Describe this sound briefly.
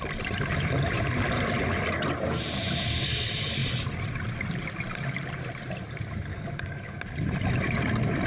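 Scuba diver's regulator breathing heard underwater.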